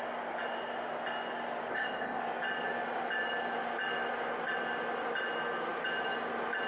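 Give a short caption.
NJ Transit PL42AC diesel locomotive running steadily as it approaches at the head of a commuter train.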